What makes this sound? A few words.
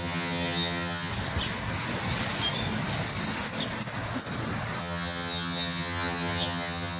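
birds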